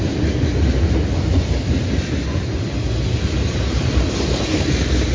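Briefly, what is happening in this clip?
Freight train cars rolling past at close range: a steady low rumble with the clickety-clack of steel wheels over rail joints as covered hoppers, tank cars and double-stack container well cars go by.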